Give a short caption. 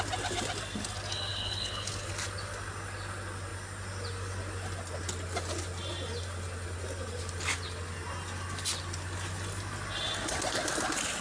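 Domestic pigeons cooing, with wing flaps. Scattered sharp clicks are heard over a steady low hum.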